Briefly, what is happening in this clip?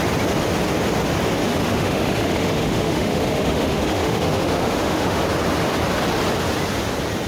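Ocean surf.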